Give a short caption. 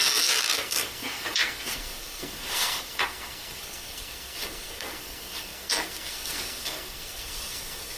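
Hand spline roller pressing spline and screen mesh into the channel of a window screen frame: irregular scrapes, creaks and clicks.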